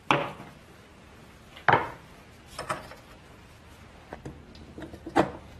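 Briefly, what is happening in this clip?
Scattered clinks, taps and scrapes of a rusty pressed-steel 1954 Tonka toy trailer body and its small metal parts being handled and turned over on a wooden workbench.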